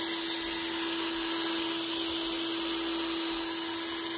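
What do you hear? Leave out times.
Restored 1958 Black & Decker single-speed electric drill on a test run after reassembly.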